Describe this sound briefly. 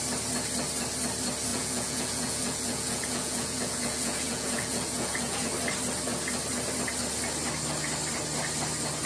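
Wire-fed cold heading machine for screw blanks running steadily: a rapid, even mechanical clatter of its cutting and heading strokes over a constant hum and hiss.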